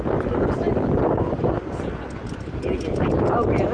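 People talking and laughing close to the microphone, the words not made out.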